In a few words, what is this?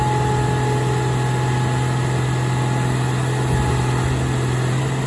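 car crusher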